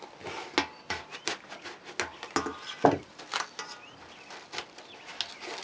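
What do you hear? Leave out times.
Cling film crinkling and crackling in irregular snaps as hands press and smooth it around the rim of a steel mixing bowl.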